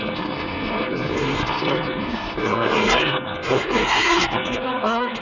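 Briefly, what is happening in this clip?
Two drift cars, a supercharged Ford Mustang and a BMW, sliding in tandem: their engines rev up and down at high rpm over the sound of sliding, smoking tyres.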